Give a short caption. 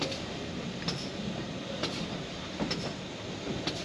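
Passenger carriage of a heritage train on the move.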